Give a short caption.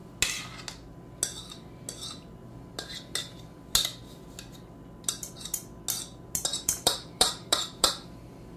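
A kitchen utensil scraping and clinking against a ceramic mixing bowl and a metal baking pan as a salmon loaf mixture is scraped out into the pan.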